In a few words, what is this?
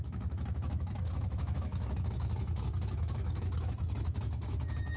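car engine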